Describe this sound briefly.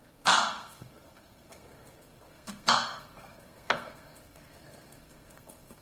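Kitchen knife slicing through strawberries and knocking on a plastic cutting board.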